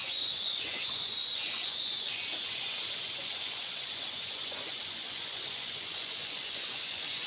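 Shallow river running over riffles, a steady rushing hiss, with a high buzz that swells four or so times in the first few seconds.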